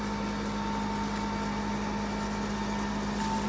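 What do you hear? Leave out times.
Fuel truck's engine running steadily with an even hum, driving the fuel pump.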